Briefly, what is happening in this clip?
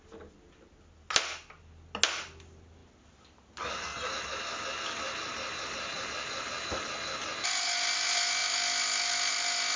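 Benchtop milling machine fly-cutting the face of a steel block.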